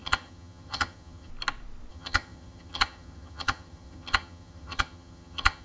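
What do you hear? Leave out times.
Wooden gear wall clock ticking.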